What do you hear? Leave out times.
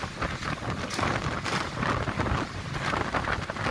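Strong storm wind blowing in irregular gusts and buffeting the microphone.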